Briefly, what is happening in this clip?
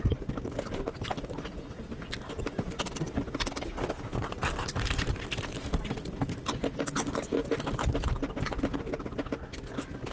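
Close-miked eating sounds of someone eating spicy mutton curry with rice: wet chewing and lip smacking, full of many small irregular clicks.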